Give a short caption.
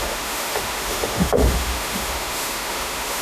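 Steady rushing hiss of a forest stream, with a few scattered knocks on a wooden plank deck.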